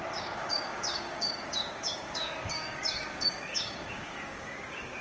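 A songbird singing a run of about ten sharp, repeated notes, about three a second, each dropping in pitch, then a few fainter calls, over a faint steady background noise.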